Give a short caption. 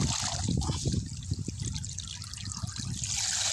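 Water splashing and sloshing as a woven triangular push net is worked through the shallows on a pole.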